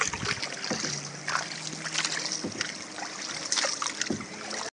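A small boat being paddled at sea: soft, irregular water splashes over a faint hiss of wind and water. It cuts off suddenly near the end.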